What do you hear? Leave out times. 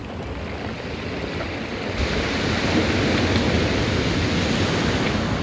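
Sea surf washing over a rocky shore.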